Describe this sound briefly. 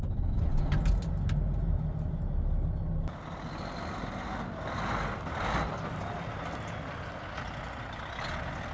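Hyundai Trago 25-ton cargo truck's diesel engine: a few light clicks as the ignition is worked.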